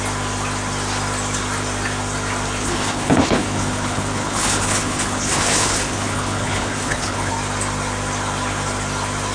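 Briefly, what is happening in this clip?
Steady low hum of aquarium pumps with water bubbling and trickling in the tank. A few short knocks or splashes break in.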